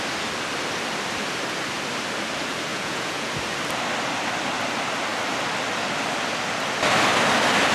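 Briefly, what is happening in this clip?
Steady rushing noise of running water, an even hiss with no distinct calls or tones.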